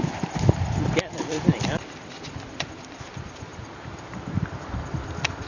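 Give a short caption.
A horse cantering on turf.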